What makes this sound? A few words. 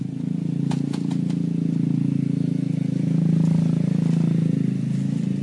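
vehicle engine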